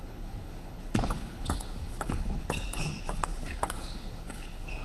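Table tennis rally: a quick run of sharp ball clicks off rackets and the table over about three seconds, with a few short high squeaks in between.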